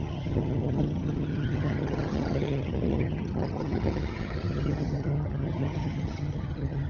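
A motor vehicle's engine hum that drops away about halfway through, followed by gusts of wind buffeting the microphone.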